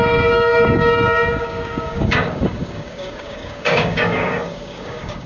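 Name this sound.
train horn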